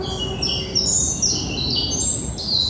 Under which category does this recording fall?
Soundscapes > Nature